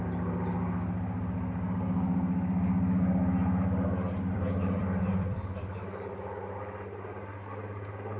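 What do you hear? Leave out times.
Spitfire PR Mk XIX's Rolls-Royce Griffon V12 engine droning as the aircraft flies over.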